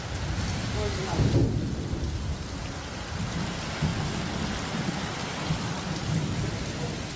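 Heavy rain pouring down with a deep low rumble underneath, which swells briefly about a second in.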